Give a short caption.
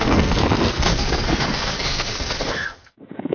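Tornado winds and flying debris battering a car, heard from inside the cabin: a loud, dense rushing noise.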